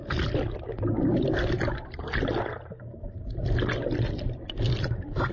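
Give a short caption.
Pool water heard through a submerged action camera: muffled sloshing and bubbling, with several surges of splashing as a child swims and stirs the water around it.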